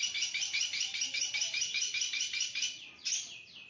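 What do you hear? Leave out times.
Long-tailed shrike (cendet) singing.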